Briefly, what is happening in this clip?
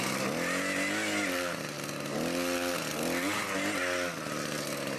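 Gas-powered post-hole auger's small engine revving up and falling back over and over as it bores into the ground.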